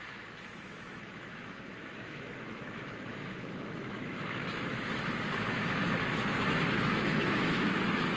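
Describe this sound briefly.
Farm tractor's diesel engine running steadily as it pulls a seed drill across a field, growing louder throughout as it comes closer.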